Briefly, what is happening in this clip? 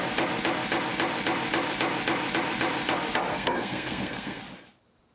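Power hammer pounding a red-hot steel bar through a guided top tool.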